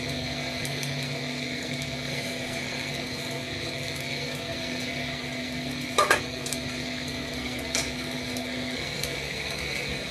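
Steady hum of a busy restaurant kitchen with gas burners lit and pots steaming. A sharp double clank of metal utensils comes about six seconds in, and a fainter clink a little later.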